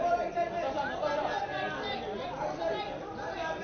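Overlapping chatter of many voices: a crowd of press photographers talking and calling out at once, none clear enough to make out.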